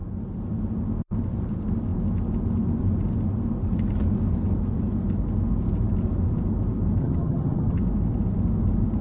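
Car cabin noise while driving: a steady low engine and road rumble heard from inside the car. It builds up over the first couple of seconds and cuts out for an instant about a second in.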